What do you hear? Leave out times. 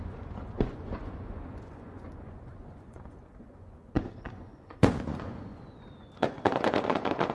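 Aerial firework shells bursting in the sky.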